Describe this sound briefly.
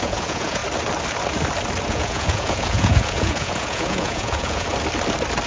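Water gushing from an open discharge outlet on a fire truck's pump panel and splashing onto wet ground in a steady rushing splash: the truck's water is being drained out to winterize it against freezing.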